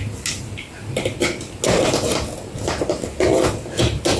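Utility knife blade slicing and scraping along the sealed edge of a thin cardboard box, in a few short faint scratchy strokes, with rustling as the box is handled.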